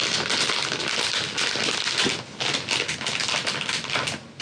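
Clear plastic packaging of soft-plastic fishing lures crinkling as it is handled and worked apart. The crackling is dense and irregular, with short lulls about two seconds in and near the end.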